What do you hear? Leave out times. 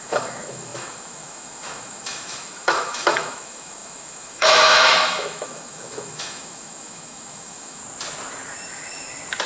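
Cast-iron Perkins engine oil pump body bumped hard against a metal surface to free the relief-valve plunger.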